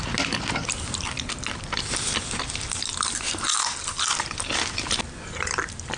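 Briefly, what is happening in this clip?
Chewing and biting of crunchy raw seafood, with many short crisp crunches close to the microphone.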